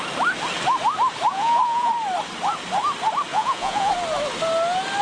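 A person giving a quick run of high, rising-and-falling whoops, a few each second, then one long call that rises and falls near the end, over the steady rush of a stream.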